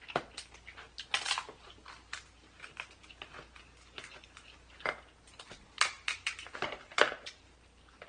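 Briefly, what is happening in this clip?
Eating sounds from a king crab seafood boil: chewing.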